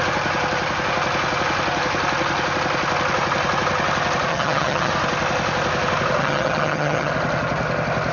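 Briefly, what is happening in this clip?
Single-cylinder diesel engine of a Kubota two-wheel walking tractor running steadily as the tractor is driven along.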